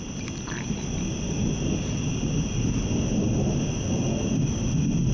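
A steady chorus of night insects trilling in high, even bands, over a low, uneven rumble that grows a little louder near the end.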